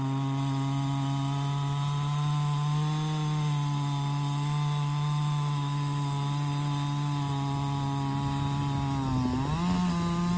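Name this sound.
chainsaw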